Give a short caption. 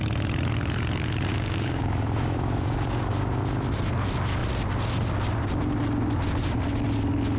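Harley-Davidson Dyna Low Rider's V-twin running at a steady highway cruise, its engine note holding even, under heavy wind buffeting on the microphone.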